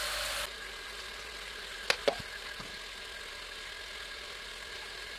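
Masala sizzling in hot oil in a frying pan, cut off abruptly after about a second. A quieter steady hiss follows, with two sharp clicks of a spoon against the pan about two seconds in as yogurt is spooned in.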